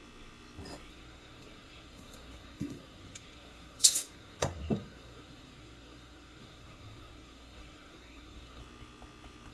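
Low room hum with brief handling sounds from things being moved on a jeweler's workbench: a short bright scrape about halfway through, then two light knocks.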